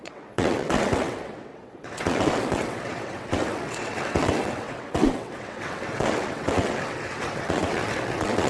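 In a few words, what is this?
fireworks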